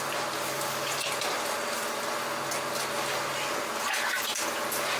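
Wet handling sounds of a whole kanpachi (greater amberjack) being gutted by hand: a few short squelches and taps as the gills and innards are pulled free, clustered about four seconds in, over a steady low hum.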